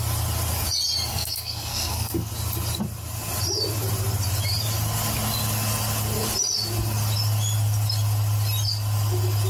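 Stepper motors of a Sooway SW200 3D printer humming as it homes all axes: a low, steady drone that changes character a few times and settles into a steadier, slightly louder hum in the last few seconds. Birds chirp in the background.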